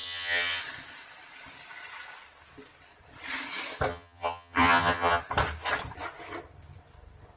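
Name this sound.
pouring sugar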